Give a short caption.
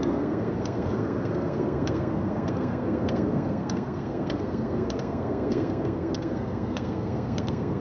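Steady outdoor background rumble with many scattered, irregular sharp clicks of footsteps on stone steps as people walk up and down.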